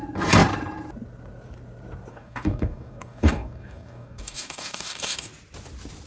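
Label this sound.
kitchen sink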